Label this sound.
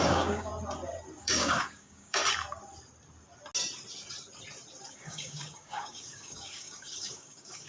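spatula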